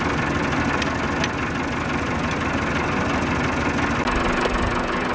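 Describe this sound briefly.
Massey Ferguson tractor's diesel engine running steadily, with a low hum that fades in and out.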